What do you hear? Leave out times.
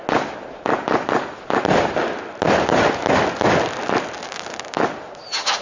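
Black Ice consumer firework battery, a 47-shot cake, firing.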